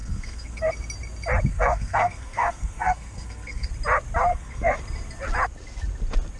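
Hunting dogs on a hare hunt baying in about a dozen short, unevenly spaced barks. This is the voice hounds give while working a hare's scent.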